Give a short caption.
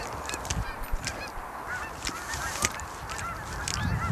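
A flock of Canada geese honking, many short calls overlapping, with scattered clicks.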